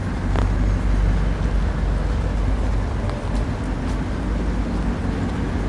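Traffic on a rainy city street: a motor vehicle's engine running close by over the steady hiss of rain, with a few light ticks.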